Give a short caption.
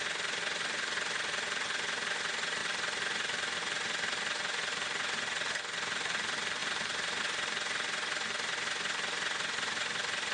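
Off-road vehicle engine running steadily with a fast, continuous clattering rattle.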